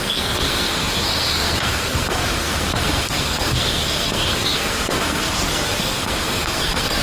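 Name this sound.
footsteps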